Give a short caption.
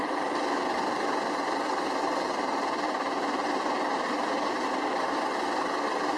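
Small steam-shovel swing engine on a Pence Bull Pup steam engine running steadily, its crankshaft turning a belt pulley.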